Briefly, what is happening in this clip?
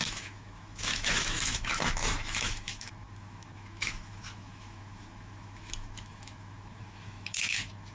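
Handling noise from engine casings being picked up and moved: two spells of rustling and scraping.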